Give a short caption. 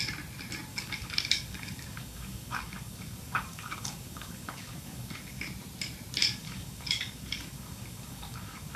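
Scottish Terrier eating dry kibble from a bowl.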